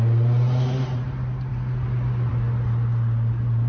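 Honda Prelude's four-cylinder engine and road noise heard from inside the cabin while driving, a loud steady low drone.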